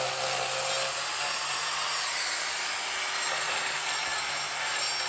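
Handheld angle grinder with a disc running steadily and grinding against wood as it shapes a carving.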